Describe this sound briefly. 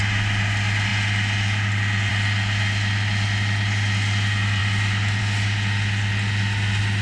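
Tractor engine running steadily with a low, even hum as it pulls a slurry tanker spreading liquid manure.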